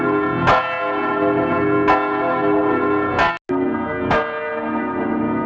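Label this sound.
church bell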